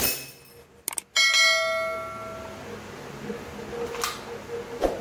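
A single loud bell-like ding about a second in, ringing out and fading over about a second and a half, followed by low room noise with a few faint clicks.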